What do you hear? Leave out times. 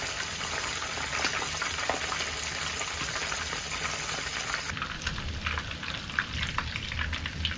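Sesame-coated mackerel pieces deep-frying in a pan of hot oil.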